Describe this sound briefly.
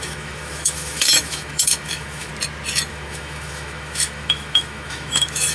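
Thin iron rods clinking and tapping against one another and the concrete floor as they are laid down: a scattered series of short, light metallic clinks.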